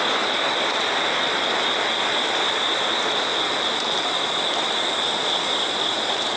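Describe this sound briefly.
Steady chorus of insects singing at one high pitch, over an even background hiss.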